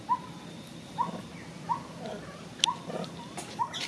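Baby long-tailed macaque crying: short, high calls repeated about once a second, five in a row. There is a sharp click about three seconds in.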